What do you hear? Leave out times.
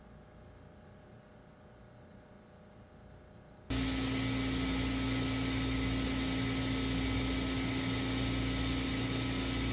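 Steady machinery drone from the equipment bay of a truck-mounted laser weapon, with a constant hum over a rushing noise.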